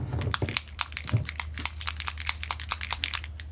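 Paint dropper bottle of Scale 75 Necro Gold being shaken hard: a fast, rattling run of clicks that stops shortly before the end.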